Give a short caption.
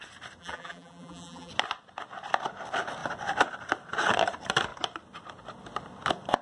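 Hard plastic SSD packaging tray and clear plastic shell being handled and pried open by hand: an irregular run of plastic scraping and crackling with several sharp clicks.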